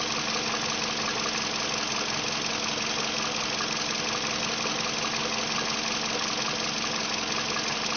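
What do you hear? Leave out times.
Toyota 2AZ-FE 2.4-litre engine running steadily, with a constant hum and a hiss.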